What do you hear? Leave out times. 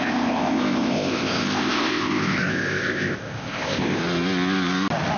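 Motocross bikes revving through a rutted dirt corner one after another, engine pitch rising and falling as the riders work the throttle.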